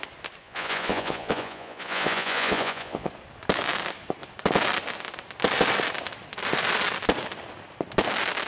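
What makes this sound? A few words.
fireworks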